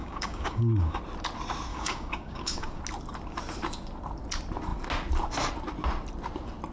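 Close-up chewing and biting of a person eating a mouthful of green onion kimchi, with many small wet crackles. Metal chopsticks click lightly against the dishes, the sharpest click near the end, and there is a short falling hum about half a second in.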